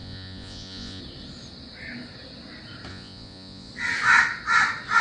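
A crow cawing: three harsh caws in quick succession, about half a second apart, starting about four seconds in after a stretch of quiet background hiss.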